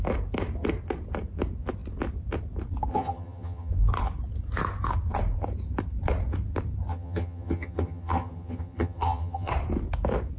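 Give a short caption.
Close-up crunching and chewing of chalk chunks coated in clay paste.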